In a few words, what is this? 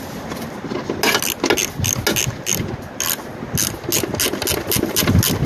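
ratchet wrench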